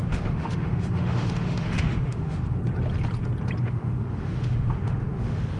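Water lapping and slapping against a boat hull, a steady low wash with scattered light clicks and taps throughout.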